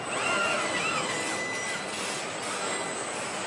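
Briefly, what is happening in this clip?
Industrial robots on a car-body welding line: the servo motors of the robot arms whine up and down in pitch as they move, against steady machine noise with sharp metallic clicks and clanks.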